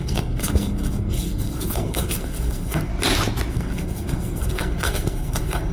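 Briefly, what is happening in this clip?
A thick deck of large glossy oracle cards being shuffled by hand, the cards snapping and slapping against each other in irregular bursts, with a few louder snaps.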